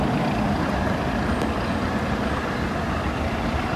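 An LMS Stanier 'Black Five' steam locomotive approaching from a distance: a steady low rumble without separate exhaust beats.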